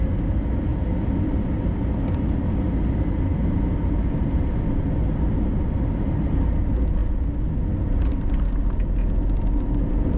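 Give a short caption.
Cabin noise of an Airbus A321 airliner landing, heard from a window seat by the wing.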